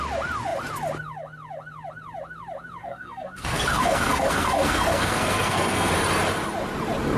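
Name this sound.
siren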